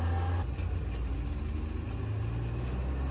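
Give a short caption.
A vehicle engine running with a loud, steady low drone.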